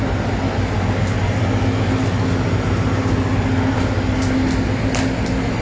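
Steady machinery drone: a constant low hum that holds several fixed pitches under a background hiss, with a couple of faint clicks about four and a half seconds in.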